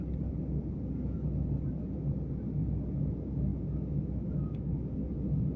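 Steady low rumble of an Airbus A319 in flight, heard from inside the passenger cabin: engine and airflow noise coming through the fuselage.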